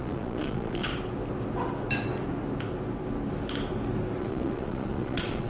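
A metal spoon clinking and scraping against a ceramic plate as rice is scooped up: about half a dozen light clinks at irregular intervals, the loudest about two seconds in.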